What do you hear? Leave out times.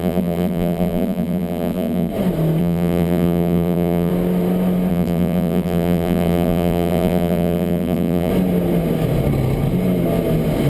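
Race car engine under hard load, heard from inside the stripped, roll-caged cabin.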